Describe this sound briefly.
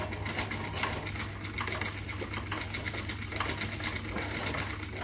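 Spinning wheel running steadily while plying yarn: an even mechanical whirr with fine, rapid ticking and a steady low hum.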